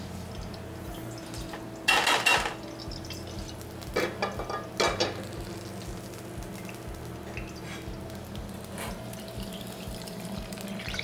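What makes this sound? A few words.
pots and pans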